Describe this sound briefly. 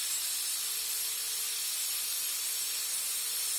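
Angle grinder with a cutting disc running steadily while cutting a groove into a plaster wall, a constant motor whine under a gritty hiss of the disc in the wall.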